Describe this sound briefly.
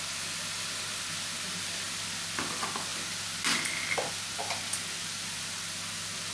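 Mixed vegetables sizzling steadily in oil in a kadai, with a few sharp clicks and clinks of kitchen utensils.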